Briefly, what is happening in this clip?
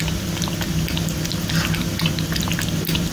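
Cat lapping milk from a bowl: faint, quick, irregular licking clicks over a steady low hum.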